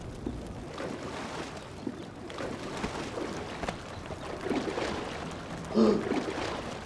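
Water sloshing and dripping as a creature climbs out of a lake onto the side of a canoe, in swells. A short vocal noise about six seconds in is the loudest moment.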